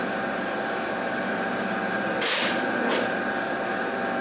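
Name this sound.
grinder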